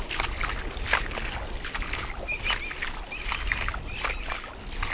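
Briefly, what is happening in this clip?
Small waves slapping and sloshing against a kayak hull in quick irregular splashes, with wind rumbling on the microphone.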